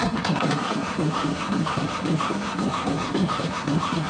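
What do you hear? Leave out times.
Epson WorkForce Pro WF-M4119 monochrome inkjet printer printing a status sheet.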